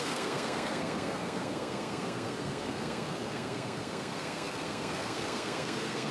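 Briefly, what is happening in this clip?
Small sea waves breaking and washing up a shallow sandy shore: a steady rush of surf.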